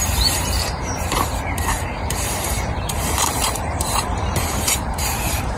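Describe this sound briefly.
Sand scraping and rubbing across the tray of a playground sand-play table as it is worked by hand, with a few small clicks and knocks spread through. A low steady rumble runs underneath.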